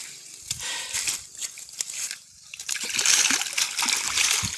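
A cast net full of catch and mud being dipped and sloshed in shallow river water at the shore, water trickling and splashing around it; the sloshing gets louder and busier about three seconds in.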